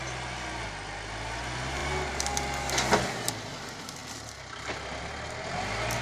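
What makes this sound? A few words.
tractor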